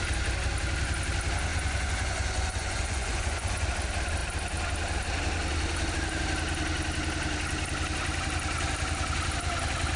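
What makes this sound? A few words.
motorcycle engine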